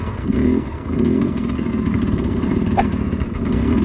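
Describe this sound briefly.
Dirt bike engine running and being revved as it warms up, heard from the rider's helmet.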